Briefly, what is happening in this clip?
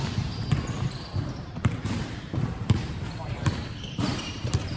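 Basketball bouncing on a hardwood gym floor during play: irregular knocks from dribbling, heard over players' voices.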